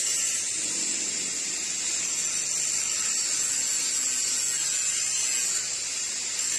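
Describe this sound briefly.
Angle grinder running under load, its disc grinding a steel pipe with a steady high whine and grinding hiss.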